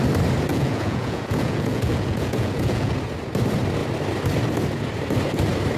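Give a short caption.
Kerala temple-festival fireworks (vedikkettu) in a massed barrage: aerial shells and crackers going off in a dense, unbroken run of overlapping bangs and crackles, very loud with no pause.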